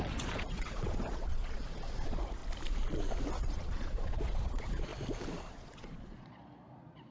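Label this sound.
rain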